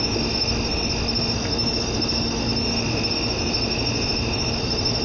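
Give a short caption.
Crickets chirping steadily at night, several overlapping trills at different pitches forming a continuous insect chorus.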